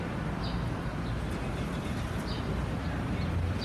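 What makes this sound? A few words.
ambient noise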